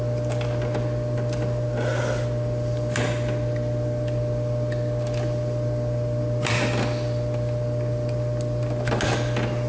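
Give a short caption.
Intermittent scrapes, clicks and crinkles of the outer sheathing being cut and peeled off heavy copper electrical cable at a breaker panel, over a steady hum.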